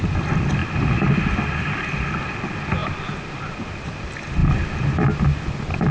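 Kayak being paddled through weedy water: paddle strokes and knocks on the plastic hull, with a run of louder dull thumps in the last few seconds. A thin steady high-pitched tone sounds through the first half.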